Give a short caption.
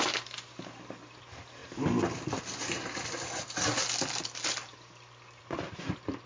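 Cardboard boxes and packaging being handled and rummaged through.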